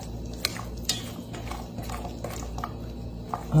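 Silicone spatula stirring a mayonnaise-and-sour-cream pasta salad in a stainless steel bowl: soft, wet squishing with a few light clicks and scrapes against the bowl.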